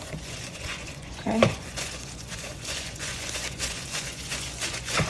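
Disposable plastic food-prep gloves crinkling and rustling as hands grab and pull apart raw ground beef in a plastic mixing bowl, a string of faint irregular rustles. A brief voice sound about a second in.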